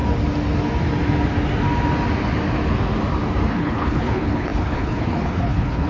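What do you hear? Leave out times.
City street traffic.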